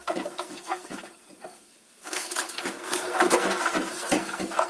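A hand crumbling and breaking apart a head of raw cauliflower, the florets crackling and snapping in irregular bursts, with a short pause about one and a half seconds in.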